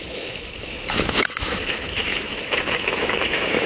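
Mountain bike riding over a dirt and snow trail: steady tyre, rattle and wind noise, with a cluster of sharp knocks from the bike, the loudest about one and a half seconds in.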